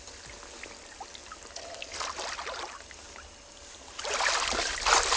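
Water splashing and sloshing in the shallows as a hooked sea trout is landed by hand, the splashing growing louder from about four seconds in, over a low wind rumble.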